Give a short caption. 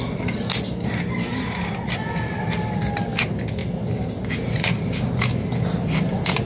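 Scissors snipping through a thin plastic Coke bottle.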